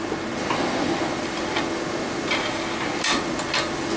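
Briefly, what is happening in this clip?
A homemade bogota rake and tension wrench picking a TESA TE5 euro cylinder: the rake scrapes and clicks against the pins.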